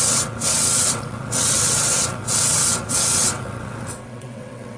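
Airbrush spraying mica pearl-powder paint in about five short hissing bursts, each under a second, which stop about three and a half seconds in. A low steady hum underneath cuts off a little later.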